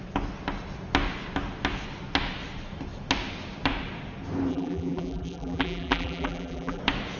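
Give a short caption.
Chalk writing on a blackboard: irregular sharp taps and short scratching strokes as words are chalked out.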